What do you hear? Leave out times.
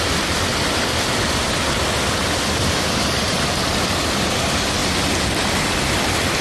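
Steady rushing and hissing of water from a small waterfall and the shallow rocky stream below it.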